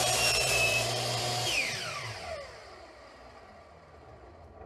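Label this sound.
miter saw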